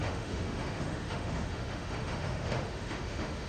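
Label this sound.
freight train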